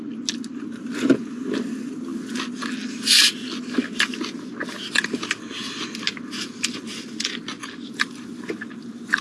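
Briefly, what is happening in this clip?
Close-miked mouth sounds of a man chewing a honey barbecue chicken wrap.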